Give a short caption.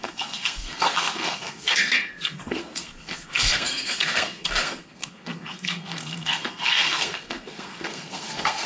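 Close chewing and crunching of mouthfuls of papaya salad: irregular crunches and wet mouth clicks, coming and going throughout.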